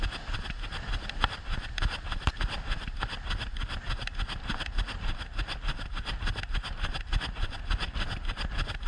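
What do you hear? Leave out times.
Steady rattling rumble of a small wheeled vehicle rolling along concrete pavement.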